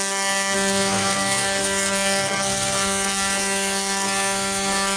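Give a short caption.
High-voltage Tesla coil discharging: a loud, steady electric buzz at one pitch with a hissing crackle of sparks over it.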